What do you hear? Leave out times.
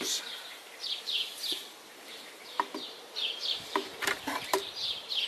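A metal hive tool prising wooden hive frames apart, making a series of sharp wooden clicks and knocks as the frames are levered loose. Small birds chirp throughout.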